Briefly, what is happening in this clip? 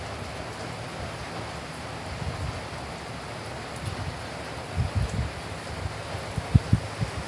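Steady hiss of rain falling.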